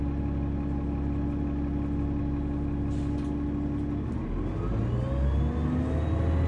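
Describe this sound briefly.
Cummins ISL 8.9-litre inline-six diesel of a 2005 New Flyer D40LF transit bus running at a steady note.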